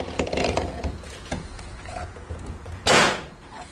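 Small metallic clicks and rattles as an antique magneto is worked by hand with a screwdriver to throw a spark across a wide test gap. About three seconds in comes one short, loud hiss.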